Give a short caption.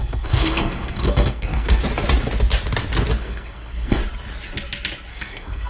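Horizontal window blind slats clattering and clicking irregularly as a cat pushes its way through them.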